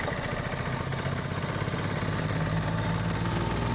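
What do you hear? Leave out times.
BOMAG BPR 65/70 D reversible vibratory plate compactor.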